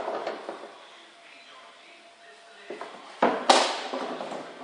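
Plastic knocks and clunks from handling the open battery compartment and hood of a Nilfisk UHB 51-1500 battery burnisher. A sharp knock about three and a half seconds in is the loudest, with another strike about a second later.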